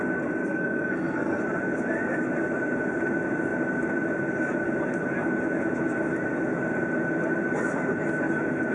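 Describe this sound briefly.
Boeing 737's CFM56 jet engines at taxi power, heard inside the cabin over the wing: a steady rumble with a constant high whine.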